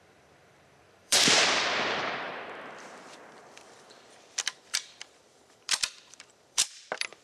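A single shot from a 1916 Tula Mosin-Nagant M91 rifle in 7.62x54R, its report dying away over a few seconds. Then a string of sharp metallic clacks as the bolt is struck hard to open it, because the surplus cartridge cases are sticking in the chamber, which the shooter blames on the ammo rather than on a sticky bolt.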